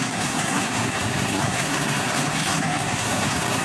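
Kubota DC-70 Plus combine harvester's diesel engine running steadily under load while the machine cuts and threshes rice.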